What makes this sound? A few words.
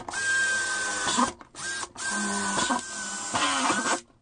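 electric motor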